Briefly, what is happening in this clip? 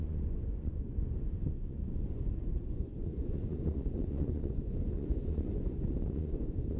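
A vehicle driving with wind buffeting the microphone.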